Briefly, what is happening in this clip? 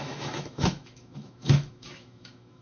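Aviation tin snips working on a cardboard shipping box: irregular clicks, crunches and scraping as the blades snap and cut.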